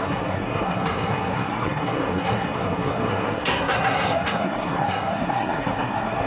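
Steady rushing background hum in a restaurant kitchen, with a few sharp clinks of cooking utensils against metal cookware about halfway through and again near the end.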